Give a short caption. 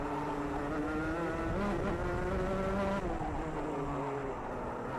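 Onboard sound of a Rotax Junior Max kart's 125cc single-cylinder two-stroke engine at racing speed. Its buzzing note climbs along the straights and falls away into the corners.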